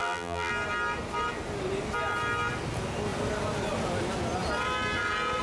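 Motorcycle horns honking in slow, crowded traffic: four separate toots, the last about a second long, over the steady noise of a busy street with people talking.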